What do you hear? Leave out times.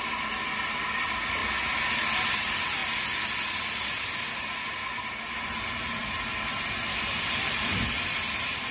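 WD 152, a Hunslet Austerity 0-6-0 saddle-tank steam locomotive, starting a train: a steady hiss of steam.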